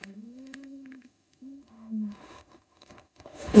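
A voice humming a low, steady note for about a second, then a shorter second hum. Near the end comes a loud, sudden rustle-and-bump of handling noise against fabric, with a brief vocal "mm".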